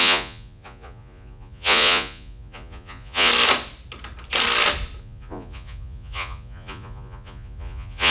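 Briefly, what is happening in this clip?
Cordless driver running bolts down one after another, about a dozen short rattling bursts with pauses between them as it moves from bolt to bolt: the transmission oil pump being bolted down in a cross pattern for an even pull-down.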